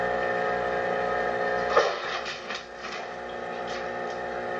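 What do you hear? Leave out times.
Steady hum of several even tones on an old camcorder recording.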